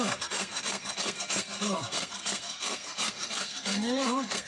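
Steel hacksaw cutting through a water buffalo's horn in quick, rhythmic back-and-forth strokes. The horn is being sawn off because it has grown around against the buffalo's neck and scrapes it.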